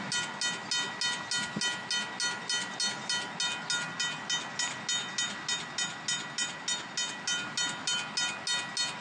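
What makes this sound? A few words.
crossing bell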